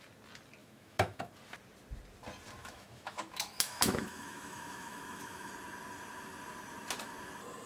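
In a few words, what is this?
salt mill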